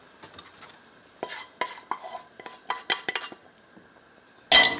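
Enamelled cookware clinking and scraping as the emptied saucepan is tipped against the Dutch oven: a quick run of small ringing clinks, then one loud ringing clank near the end.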